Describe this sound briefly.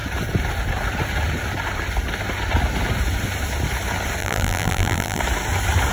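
Wind buffeting the microphone of a phone carried downhill by a skier, a steady gusty rumble, with the hiss of skis sliding over groomed snow.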